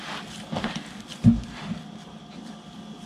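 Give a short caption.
Hand mixing flour and water into dough in a bowl, with small wet squelches and drips as water is worked in a little at a time. Two low thumps.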